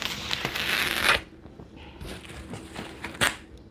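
Black plastic wrapping on a parcel being pulled and torn by hand: a loud crinkling tear for about a second and a half, then quieter rustling with one short crackle near the end.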